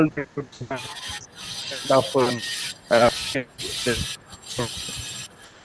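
Rubbing, scratchy noise from a wired earphone's inline microphone being handled close to the mouth. It sets in as a steady hiss about a second in and cuts off shortly before the end, with a few short bits of a man's voice heard over it.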